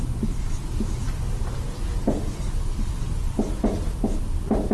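Marker writing on a whiteboard: a run of short, irregular taps and strokes, coming faster near the end, over a steady low hum.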